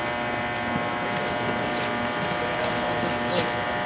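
A steady electrical buzz with many even overtones, with a few brief rustling bursts, the loudest about three and a half seconds in.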